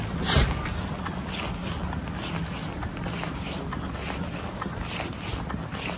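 Footsteps on wet pavement, about two steps a second, over a steady low hum. A sharp bump about half a second in is the loudest sound.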